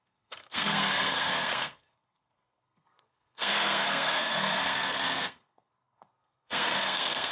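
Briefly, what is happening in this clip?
Cordless DeWalt reciprocating saw with a hacksaw blade cutting through a Humminbird Mega 360 transducer shaft, in sped-up footage.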